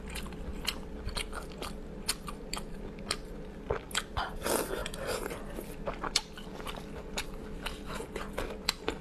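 A person biting and chewing food close to a clip-on microphone, with many irregular sharp mouth clicks.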